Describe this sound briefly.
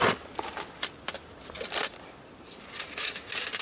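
Metal panels, grate and tray of a Firebox Freestyle folding camp stove clinking and clattering as it is handled and assembled. The sharp clicks and short rattles come in uneven bursts.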